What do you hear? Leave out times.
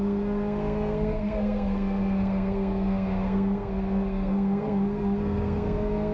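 Toyota MR2 race car's engine heard from inside the cockpit, held at high revs under hard acceleration on track.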